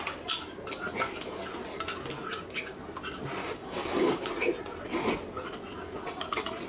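A metal spoon clinking and scraping against a glass bowl in many quick, irregular taps, with a couple of louder slurps of noodles being sucked up around the middle.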